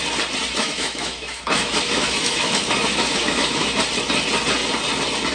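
Food processor motor running with its blade chopping blanched almonds in a small bowl insert, the hard nuts rattling around the bowl. It is pulsed: it cuts out briefly about a second in and then runs again.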